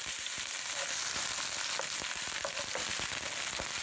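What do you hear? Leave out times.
Chopped red onions and green chillies sizzling in hot oil with mustard seeds in a frying pan: a steady loud hiss with many small crackles and pops, stirred with a wooden spatula.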